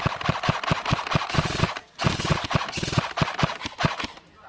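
Airsoft rifle firing on full auto in two long, rapid bursts with a brief pause between them, then one more shot near the end.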